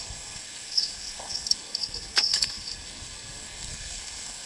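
Insects chirping in high, on-and-off trills, over a low, uneven rumble, with a sharp click about two and a half seconds in.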